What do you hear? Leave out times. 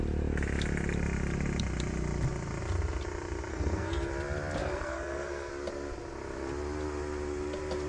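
Off-road dirt bike engine running and revving up and down while riding a rough trail, with some rattle from the bike.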